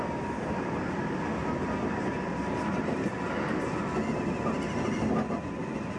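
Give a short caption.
Kintetsu 1233 series electric train running along the track, heard from the front of the train: a steady rumble of wheels on rail with clickety-clack over the rail joints.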